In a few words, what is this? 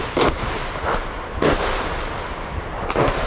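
explosion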